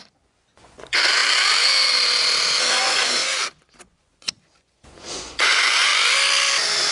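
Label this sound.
chainsaw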